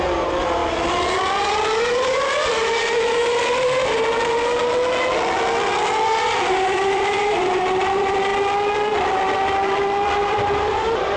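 Formula 1 car's 2.4-litre V8 engine at high revs. The note falls briefly, then climbs in steps through several upshifts as the car accelerates away, the pitch dropping back at each gear change.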